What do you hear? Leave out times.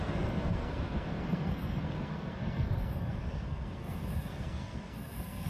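ES1 Lastochka electric multiple unit (Siemens Desiro RUS) running away along the track.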